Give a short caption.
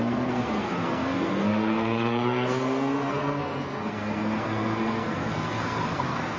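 Busy city-square traffic with buses and trolleybuses passing, their motors giving a whine that rises and falls as they pull away and slow.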